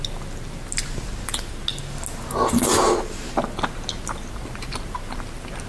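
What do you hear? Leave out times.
Close-miked eating sounds of soft ricotta ravioli in tomato sauce being chewed, with scattered short clicks and wet mouth noises.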